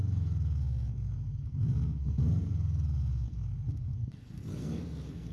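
A 2003 Subaru WRX's turbocharged flat-four engine running loud through a 4-inch axle-back exhaust with a cannon tip, a deep rumble. The rumble swells twice about two seconds in, then the level drops suddenly after about four seconds.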